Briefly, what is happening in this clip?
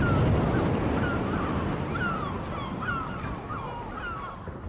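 Seabirds calling over a low rush of wind and surf.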